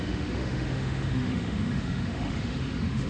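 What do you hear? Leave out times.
Outdoor ambience: a steady low rumble of distant traffic, with faint voices in the background.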